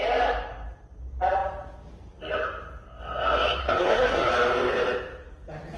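A person's voice sounding in three stretches, the last and longest lasting about three seconds, without clear words; the voice is totally different from normal.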